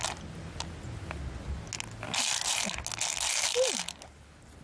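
Loose pearls clattering and clicking against each other and the inside of an open pearl mussel shell as a hand stirs through the heap. It comes in a short rush at the start, then a longer one from about halfway until near the end.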